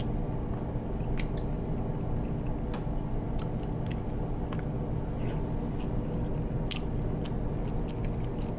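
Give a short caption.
Close-miked chewing of buttered king crab meat: soft wet mouth smacks and clicks at an uneven pace, over a steady low hum.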